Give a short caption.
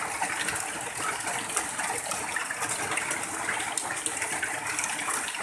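Heavy rain falling on a tin roof and pouring off its edge in a stream, a steady even hiss with scattered sharp drip ticks.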